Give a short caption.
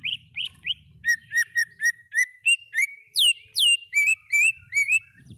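Cucak ijo, a green leafbird, singing.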